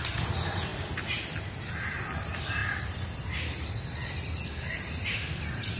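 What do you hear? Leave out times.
Woodland birds calling in runs of short, quickly repeated notes, over a steady high-pitched buzz that runs throughout.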